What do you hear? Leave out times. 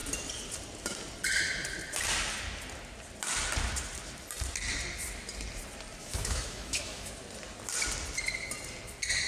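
Badminton singles rally.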